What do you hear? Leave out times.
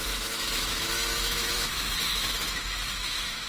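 Two-stroke dirt bike engine at high revs, its pitch climbing again and again as it pulls hard through the gears, with heavy wind rumble on the helmet microphone.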